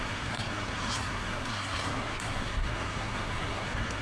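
A steady low machine hum, with a few soft clicks and rustles as the smartwatch is lifted out of its plastic tray and cardboard box.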